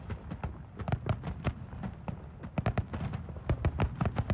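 Fireworks going off: a rapid, irregular run of sharp bangs and cracks, growing denser about three seconds in.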